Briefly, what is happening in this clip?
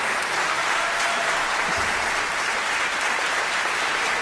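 Concert-hall audience applauding.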